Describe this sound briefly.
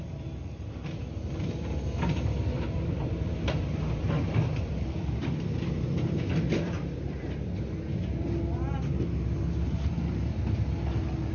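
Small hydraulic excavator's diesel engine running steadily as it digs sludge out of a flooded drain, with scattered knocks and clanks from the bucket and arm.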